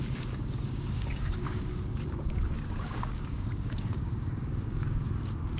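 Wind rumbling on the microphone, with light rustling and scattered small clicks as grass and a net fish trap are handled. The sound drops out for an instant near the end.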